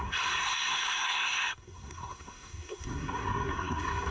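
A diver breathing through a scuba regulator in a full-face mask underwater: a loud hiss of air through the regulator lasting over a second, then a lower bubbling rush of exhaled air, and a second long hiss near the end.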